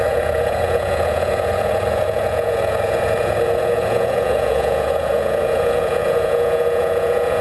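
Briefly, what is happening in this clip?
Motorcycle engine droning at a steady cruising speed on a gravel road, mixed with wind rush and tyre noise.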